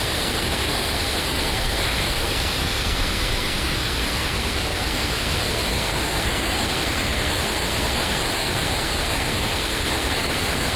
石岡水壩, Shigang Dist., Taichung City - barrage dam
a concrete gravity barrage dam, Binaural recordings, Sony PCM D100+ Soundman OKM II